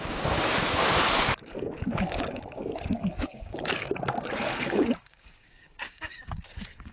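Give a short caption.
Swimming-pool water splashing and rushing over a head-mounted action camera as a man thrashes in the water.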